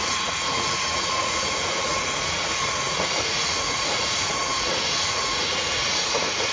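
Electric mixer motor running steadily at speed with an even whine, its beaters whipping a confectioner's-sugar and milk glaze in a glass bowl under a plastic splatter shield.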